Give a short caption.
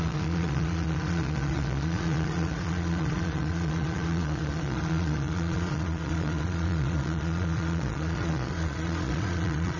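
Snowmobile engine running at a steady speed, heard from aboard.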